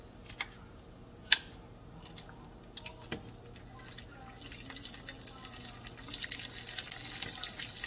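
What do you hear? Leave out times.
Cassava crackers frying in hot oil.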